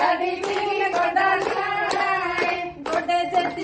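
A group of women singing together while clapping their hands in time, the claps sharp against the held sung notes. The singing and clapping break off briefly about three seconds in, then carry on.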